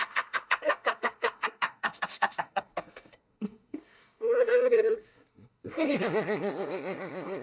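Hearty laughter in rapid "ha-ha-ha" bursts, about seven a second, for some three seconds. A short strong cry follows a little after the midpoint, then a long wavering drawn-out cry near the end.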